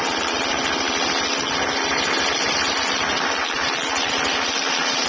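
Small helicopter hovering, its engine and rotor making a steady drone.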